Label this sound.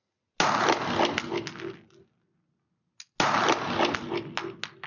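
pistol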